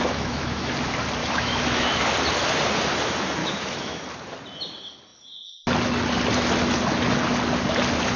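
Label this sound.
motorboat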